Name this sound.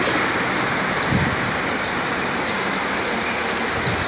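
ambient noise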